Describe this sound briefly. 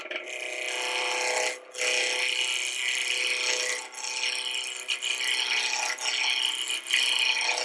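A spindle roughing gouge cuts a square wood blank spinning on a wood lathe, roughing it down to round. The harsh, continuous cutting noise rides over the lathe's hum and breaks off briefly a few times as the gouge leaves the wood.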